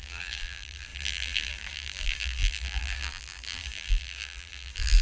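Boots crunching and sliding on loose scree, many small stone clicks and scrapes underfoot, over a low rumble of wind buffeting the microphone.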